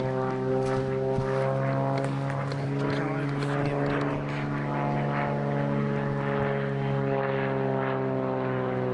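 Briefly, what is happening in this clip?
XtremeAir XA42 aerobatic monoplane's propeller and six-cylinder Lycoming engine drone as it flies aerobatics overhead.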